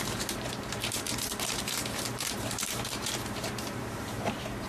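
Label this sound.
packaging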